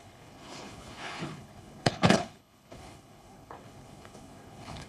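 Heavy cast-iron casserole lid lifted off and set down with one loud metallic clank a little over two seconds in, followed by a metal ladle knocking lightly in the pot while serving a thick stew.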